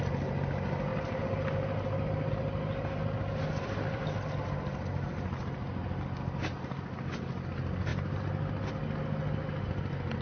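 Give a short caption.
An engine running steadily with a low hum, with a few scattered light clicks and clinks from the chain weights of a cast net being handled.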